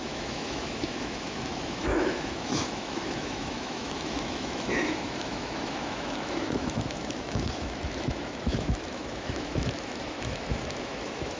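Steady hiss of water from a snow-banked mountain creek and falling wet snow, with soft, irregular low thumps, several close together about two-thirds of the way through.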